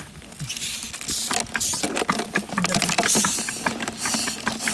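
Dry plant debris being rustled and crackled by hand, with dense irregular sharp clicks that grow busiest and loudest about three seconds in.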